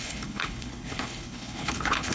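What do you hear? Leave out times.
Fizzing glass of oil over coloured water: an irregular crackle of many small pops and clicks as bubbles burst at the surface.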